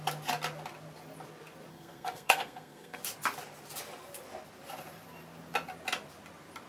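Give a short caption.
Light, irregular clicks and knocks of PVC pipe and fittings being handled.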